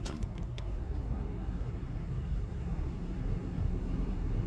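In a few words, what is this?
plastic bag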